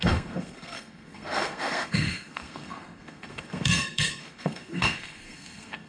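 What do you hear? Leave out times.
Irregular metal clanks and clicks of a socket wrench being fitted to and worked on an ATV wheel's lug nuts.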